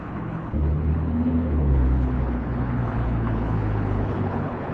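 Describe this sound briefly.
Cars driving past one after another in street traffic, each engine note swelling and fading.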